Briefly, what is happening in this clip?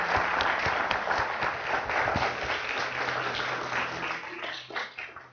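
A crowd of guests applauding.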